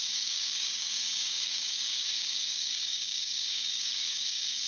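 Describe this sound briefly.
Electric arc welding a weld bead.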